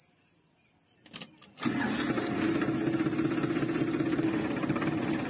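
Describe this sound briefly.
Insects chirping in a steady rhythm.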